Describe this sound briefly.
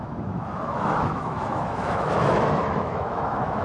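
Highway traffic passing by, vehicles swelling and fading past one after another, with wind buffeting the microphone.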